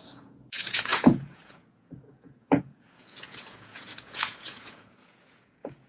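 Plastic bubble wrap and packing filler rustling and crinkling in bouts as items are unwrapped by hand, with a couple of short, light knocks.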